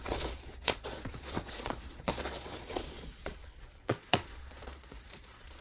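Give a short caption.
Plastic shrink wrap crinkling and tearing as it is peeled off a vinyl LP's cardboard gatefold sleeve. There are faint crackles throughout and a few sharp snaps.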